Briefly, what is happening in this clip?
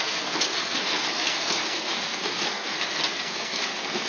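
Heavy hailstorm: pea-sized hailstones pelting the ground and hard surfaces in a steady dense clatter of countless small ticks.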